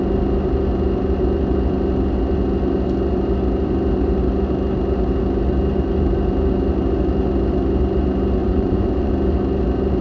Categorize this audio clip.
Sound effects > Objects / House appliances